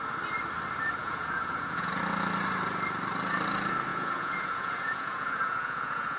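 A motorcycle rider's own engine running at low speed amid surrounding traffic noise while filtering between stopped cars, heard from a helmet-mounted camera. A louder engine drone swells between about one and a half and three and a half seconds in.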